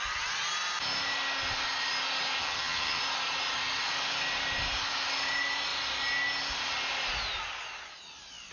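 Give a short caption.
Power tool spinning a foam polishing pad on a car headlight lens with fine polishing paste.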